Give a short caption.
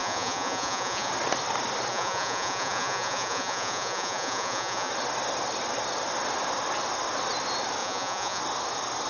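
Steady chorus of crickets and other insects.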